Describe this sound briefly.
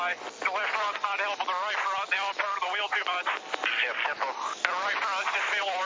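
A man talking over a team radio, with stock car engines running underneath.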